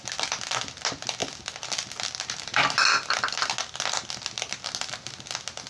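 Cashews and raisins tipped from a small bowl onto fried rice in a pan, followed by light scattered clicking and crackling from the pan, with one short loud rustling burst about two and a half seconds in.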